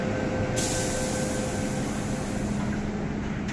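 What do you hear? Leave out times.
Hong Kong MTR M-train standing at an underground platform with a steady hum while its doors close.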